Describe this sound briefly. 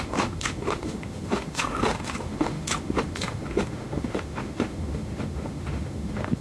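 Close-miked crunching and chewing of crispy fried pork.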